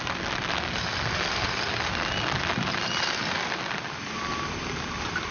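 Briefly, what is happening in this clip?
Steady rain falling and pattering on surfaces.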